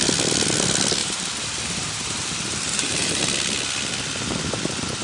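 De Havilland Tiger Moth biplane's four-cylinder Gipsy Major engine and propeller running steadily in flight, heard from the open cockpit with a rush of wind over the microphone that swells and eases.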